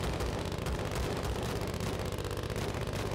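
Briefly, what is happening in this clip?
Sustained automatic gunfire from assault rifles and machine guns: dense, rapid strings of shots that overlap, broken by a few short lulls.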